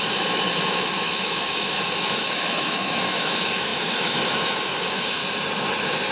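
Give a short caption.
Aérospatiale SA-318C Alouette II's Turbomeca Astazou turboshaft engine running with the main rotor turning on the ground.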